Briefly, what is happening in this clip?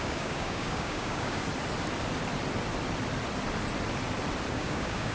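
Steady, even hiss of a rainy city street, with rain and traffic noise blended into one rush.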